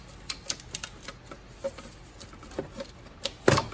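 Thermostat housing on a Ford 4.0L engine being twisted and worked free among hoses and wiring: scattered light clicks and knocks of hard parts bumping, with a louder clatter near the end.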